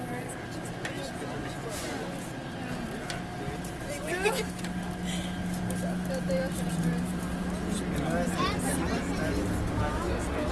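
Automated airport people-mover train running between stations, heard from inside a crowded car: a steady low motor hum that grows stronger about halfway through, under passengers' voices.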